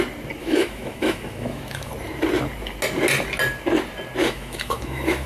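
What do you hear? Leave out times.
Close-up chewing and crunching of cereal in milk, mixed with a metal spoon clinking and scraping against the bowl.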